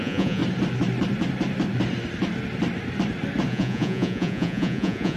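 Instrumental passage of a lo-fi 1990 death/black metal demo recording: fast, steady drumming under distorted guitar, with no vocals.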